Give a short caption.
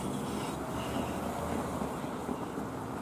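A diesel train approaching in the distance: a steady low engine sound mixed with road traffic noise.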